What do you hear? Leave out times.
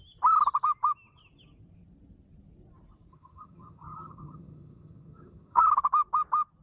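Zebra dove (perkutut) calling. It opens with a rapid run of about ten short cooing notes.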